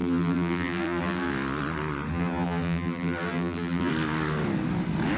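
Motocross dirt bike engines racing on the track, revving so that their pitch rises and falls.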